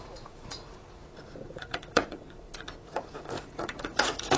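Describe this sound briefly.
Irrigation controller's plastic case and circuit boards handled during disassembly: scattered small clicks, taps and rattles, with a few louder knocks.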